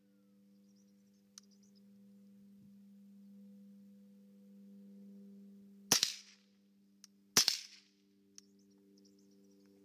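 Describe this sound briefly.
Five single shots from a 1970s Ruger 10/22 semi-automatic .22 rifle.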